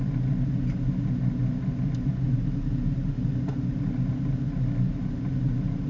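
Fishing boat's engine running, a steady low hum with no change in pitch.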